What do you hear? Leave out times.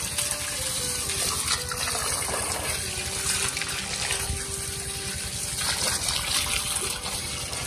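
Bore-well water gushing steadily from a pumped hose into a cement tank.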